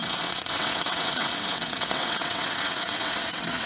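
MIG welding arc tacking laser-cut metal pieces together: a loud, steady hiss that starts abruptly and holds without a break.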